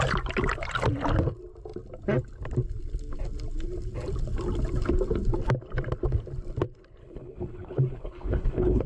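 Splashing as a diver slips into the sea from an outrigger boat. This is followed by muffled underwater sound with a steady low hum, scattered clicks and bubbling. A second burst of splashing and bubbles comes near the end, as the water churns around the camera.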